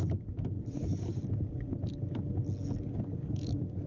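Wind rumbling on the microphone on a kayak at sea, with a few short hissy bursts over it about a second apart.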